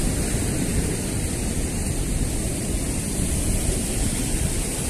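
Steady rush of ocean surf breaking on a beach, with wind rumbling on the microphone.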